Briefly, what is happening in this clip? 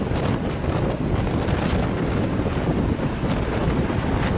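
Wind buffeting the microphone over steady road and engine noise from driving close behind a bus.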